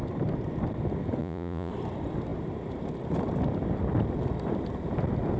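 Motorcycle being ridden along a road: steady engine and road noise, with wind buffeting the microphone.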